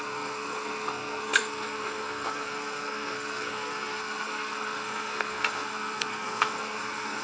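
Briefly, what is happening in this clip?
Steady drone of heavy machinery running at a railway track-renewal site, holding one low tone, with about half a dozen short sharp clinks scattered through it.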